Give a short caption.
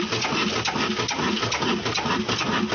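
Old stationary diesel engine running steadily with a rapid, even clatter, turning its flywheel and a flat drive belt.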